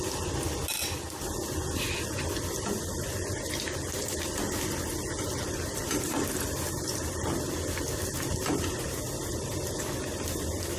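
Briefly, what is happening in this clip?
Gram-flour (besan) pakora batter deep-frying in hot oil on low heat: a steady sizzle, with a few sharp clinks of a metal spoon against the pan.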